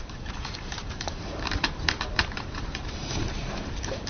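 Light, scattered clicks and scrapes of cardboard stick puppets being slid and handled on a homemade paper toy theatre, with a few taps close together about two seconds in.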